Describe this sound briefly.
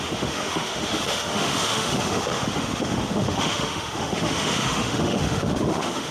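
Water rushing and splashing against the hull of a Windrider 16 trimaran under sail, with wind buffeting the microphone in uneven surges.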